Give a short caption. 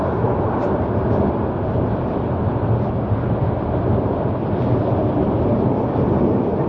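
Steady rumble and rush of a Guadalajara light-rail car running, heard from inside the crowded passenger car.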